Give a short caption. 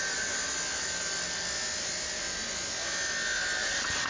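A loud, steady hiss with a thin whistling tone running through it, like a small motor whirring.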